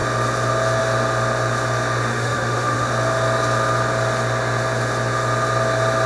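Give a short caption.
Steady hum and whine of an electric motor running without a break, with no change in pitch or level.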